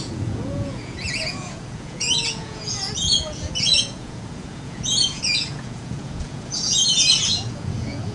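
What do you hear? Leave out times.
Lorikeets calling: about seven short, high-pitched, grating calls at irregular intervals.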